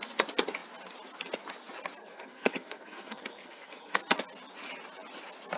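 Computer keyboard keys clicking as code is typed: scattered keystrokes, some in quick clusters, the loudest near the start and about three and a half seconds in, over a steady background hiss.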